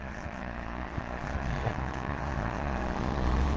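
A car driving along the street toward the microphone, its engine and tyre noise growing steadily louder and loudest near the end.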